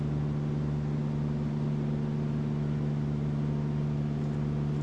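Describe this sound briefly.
Steady low mechanical hum of barn machinery.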